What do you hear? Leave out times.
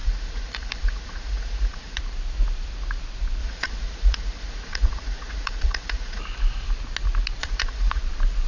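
Irregular sharp clicks, taps and rustles over a low rumble: handling noise on a body-worn action camera as the net is lifted and carried.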